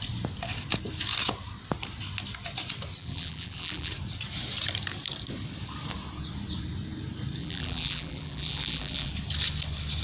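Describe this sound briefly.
A dog chewing and tearing at an instant-noodle packet, the plastic wrapper crinkling in irregular crackles and clicks.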